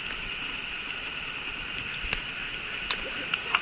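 Steady hiss of outdoor seashore ambience, broken by about five short sharp clicks in the second half.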